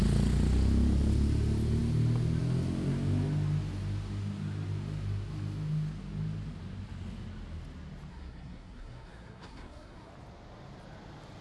Ascolto il tuo cuore, città. I listen to your heart, city. Several chapters **SCROLL DOWN FOR ALL RECORDINGS** - Ferragosto noon bells in the time of COVID19 Soundwalk
Ferragosto noon bells in the time of COVID19" Soundwalk
Chapter CLXXXI of Ascolto il tuo cuore, città. I listen to your heart, city
Sunday, August 15th, 2021, San Salvario district Turin, walking to Corso Vittorio Emanuele II and back, crossing Piazza Madama Cristina market. More than one year and five months after emergency disposition due to the epidemic of COVID19.
Start at 11:46 a.m. end at 00:33 p.m. duration of recording 37’27”
The entire path is associated with a synchronized GPS track recorded in the (kmz, kml, gpx) files downloadable here: